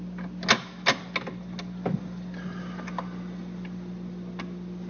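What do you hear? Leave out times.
Dual 1019 automatic turntable being started by hand: its changer mechanism gives a series of sharp mechanical clicks and clunks.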